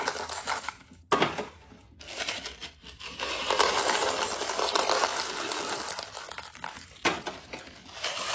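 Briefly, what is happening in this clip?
Small hard candies such as Runts and Red Hots poured out of cardboard boxes, rattling onto a heap of candy and plastic balls in a toilet bowl, in several pours with short pauses between.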